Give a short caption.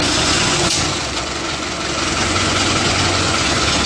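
Fiat 70-56 tractor's four-cylinder diesel engine running steadily as its front loader digs into and lifts manure and tips it into a trailer, with a few sharp knocks.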